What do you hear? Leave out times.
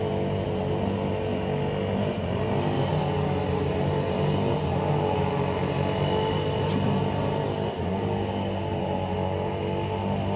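Steady motor drone, like an engine running without change in pitch.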